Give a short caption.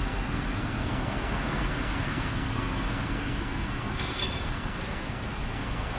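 City street traffic.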